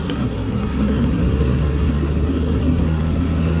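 2024 Harley-Davidson Road Glide's stock Milwaukee-Eight 117 V-twin running steadily under way, a low exhaust rumble with a slight change in note about half a second in.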